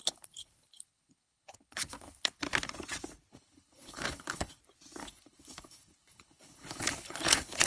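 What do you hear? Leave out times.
A ferret digging in a bag of litter pellets.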